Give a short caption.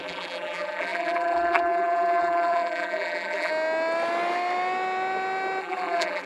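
Nokta Force Core metal detector sounding over wet beach sand.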